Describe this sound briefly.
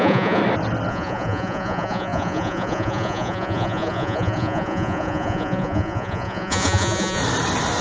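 Heavy open-pit mining machinery working: a steady mix of engine and mechanical noise from haul trucks and an electric rope shovel.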